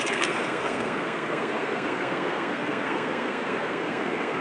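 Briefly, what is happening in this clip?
River water running over stones: a steady, even rushing.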